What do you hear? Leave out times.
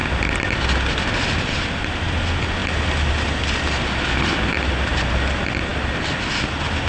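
Wind rushing over the microphone of a paramotor gliding down with its engine stopped.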